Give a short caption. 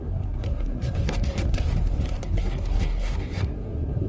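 Steady car road and engine rumble heard from inside the cabin while driving.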